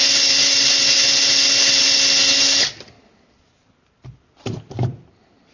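Cordless drill spinning a hone stone in the poppet seat of a cast-iron John Deere SCV hydraulic valve body, running at a steady speed for about three seconds, then stopping suddenly. The stone is cleaning up the valve seats. A few short knocks follow a second or two later.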